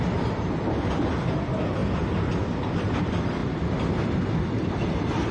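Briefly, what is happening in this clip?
Goods train of open hopper wagons rolling past, a steady rumble and clatter of wheels on rail.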